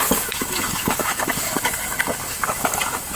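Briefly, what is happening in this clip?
A pack of dogs and puppies eating together from a bowl.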